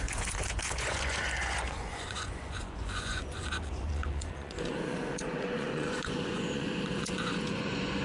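Plastic jig packet crinkling and hands handling tackle close to the microphone, crackly and uneven for about the first half. Then a steady low hum with three sharp ticks.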